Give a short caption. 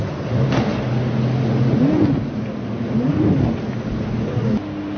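Twin outboard engines on a boat running hard through choppy inlet water, over a wash of spray, waves and wind.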